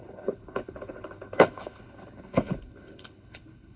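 Scissors cutting into packaging: a few sharp clicks and knocks, the loudest about one and a half seconds in and another about a second later.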